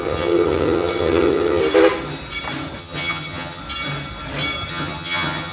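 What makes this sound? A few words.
steam locomotive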